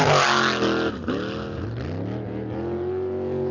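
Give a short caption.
Off-road trophy truck engine at high revs, rising and falling in pitch as the truck accelerates and lifts off.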